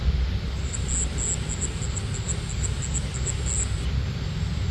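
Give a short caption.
Insects chirping in repeated short trains of rapid high-pitched pulses, over a steady low rumble.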